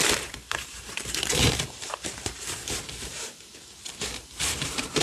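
A deck of tarot/oracle cards being shuffled by hand: a loud rush of cards riffling together at the start, then softer, irregular slides and flicks of cards, with one more sharp one near the end.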